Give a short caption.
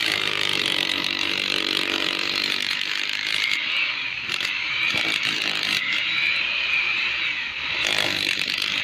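A 7 kg corded electric demolition hammer, also called a breaker or LT hammer, driving a chisel bit into a brick wall. It runs loud and continuous, breaking out brick and mortar to open a hole.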